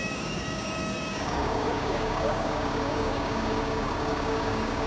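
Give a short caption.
Steady whine of a jet airliner standing on the apron: several high, even tones over a rushing noise.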